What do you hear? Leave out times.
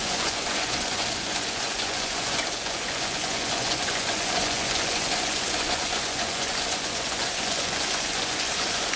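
Heavy rain falling steadily, a dense, even downpour.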